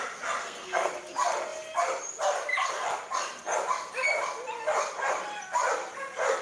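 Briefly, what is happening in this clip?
Several dogs barking and yapping over one another in quick, repeated short barks.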